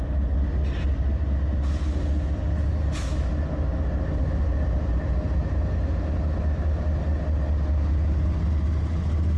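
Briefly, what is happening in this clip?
CSX diesel-electric locomotive passing close by, its engine running in a steady deep rumble as the train of covered hoppers rolls past.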